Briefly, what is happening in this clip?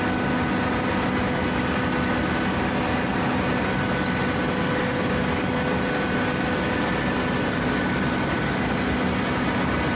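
A horizontal hydraulic baler's power unit running with a steady hum.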